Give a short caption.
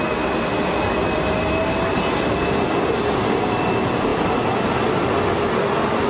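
Hong Kong double-deck electric tram running along its street track, heard from on board: a steady rumble with a few thin whining tones that drift slightly in pitch.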